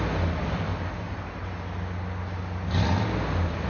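1970 Ford Bronco's fresh 302 V8 running at idle through its dual exhaust, blipped briefly near the start and again about three seconds in.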